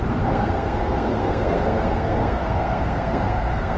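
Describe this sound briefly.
Keikyu New 1000 series train with a Siemens GTO inverter, heard from inside the car while running between stations: a steady rumble of wheels on track under a whine from the traction motors.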